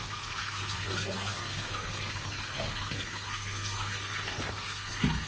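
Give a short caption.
Water spraying steadily from a multi-mode shower head, an even hiss of running water, with a steady low hum under it.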